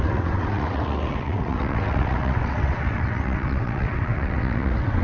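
Road traffic passing close by: a steady rush of tyre and engine noise.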